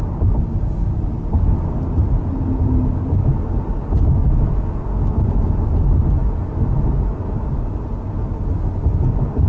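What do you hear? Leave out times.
A 2024 Volkswagen Golf R (Mk8) on the move: a low, uneven rumble of engine, tyre and wind noise.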